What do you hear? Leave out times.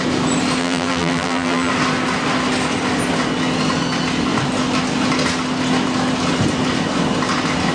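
Corrugated board production line (corrugator) running: a steady mechanical clatter of conveyor belts and rollers carrying cut board sheets.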